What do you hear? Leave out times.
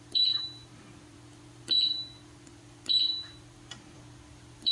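Anycubic Photon Mono resin printer's touchscreen beeping as its menu buttons are tapped.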